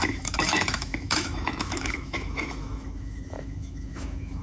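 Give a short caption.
Handling noise: gloved hands rubbing and gripping the plastic body of a handheld vacuum and cardboard boxes, with irregular rustling and a few sharp clicks and knocks.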